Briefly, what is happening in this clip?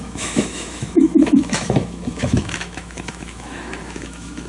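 Kittens clambering and scrabbling over a person's lap, light paw pats and cloth rustling.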